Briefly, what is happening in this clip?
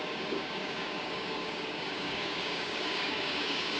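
Cabin noise inside a rubber-tyred MP05 Paris Métro train running through a tunnel: a loud, steady rolling rumble and hiss with faint steady tones underneath.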